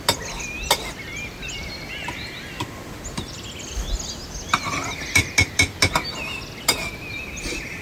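Sharp clinks and knocks of metal kitchen utensils and pots: two single strikes near the start, a quick run of about four a little past the middle, then one more. Birds chirp in the background.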